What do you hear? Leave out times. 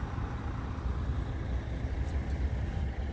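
Semi-truck's diesel engine running with a steady deep rumble.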